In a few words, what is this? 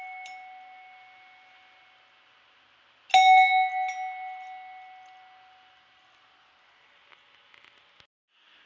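bell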